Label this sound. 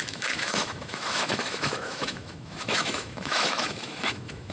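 plastic wrapping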